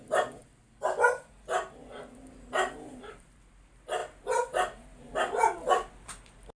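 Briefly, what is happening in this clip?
A dog barking repeatedly in short, separate barks at an irregular pace.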